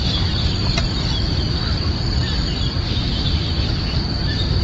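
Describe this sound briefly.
Short clucking bird calls over a steady high-pitched drone.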